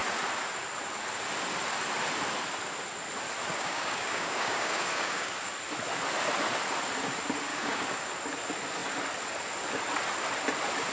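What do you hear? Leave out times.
Surf washing onto a beach.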